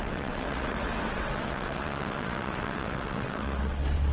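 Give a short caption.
Range Rover Sport SVR supercharged V8s accelerating away in city traffic.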